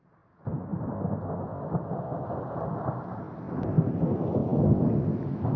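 Thunderstorm: thunder rumbling over steady rain, coming in suddenly about half a second in.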